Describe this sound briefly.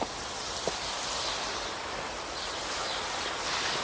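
Small birds chirping and twittering over a steady outdoor hiss.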